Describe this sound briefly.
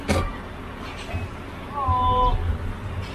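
Low rumble of a car driving in city traffic, heard from inside the cabin.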